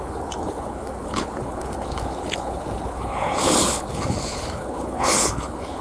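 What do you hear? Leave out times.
Close-up chewing and mouth sounds of a person eating katsudon (breaded pork cutlet over rice).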